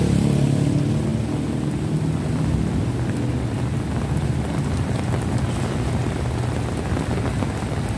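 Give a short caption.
Heavy rain falling on a wet street, a steady hiss throughout.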